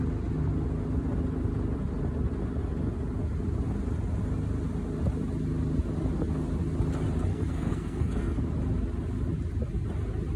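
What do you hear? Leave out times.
23 hp Vanguard V-twin on a Backwater mud motor running steadily, pushing a jon boat under way.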